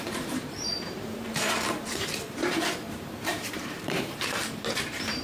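Small scissors snipping through a cardboard toilet-paper roll, faint scattered snips and cardboard rustles, with a louder knock right at the end.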